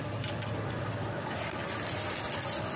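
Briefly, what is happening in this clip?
Rustling and light crackling of dry tomato leaves and stems as a hand reaches through the plant to pick fruit.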